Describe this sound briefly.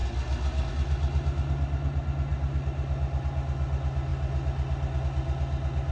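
Diesel-electric freight locomotive's engine idling.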